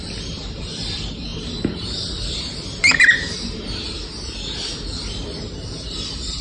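A cockatiel gives one short chirp of two quick notes about two and a half seconds in, over faint steady room hiss.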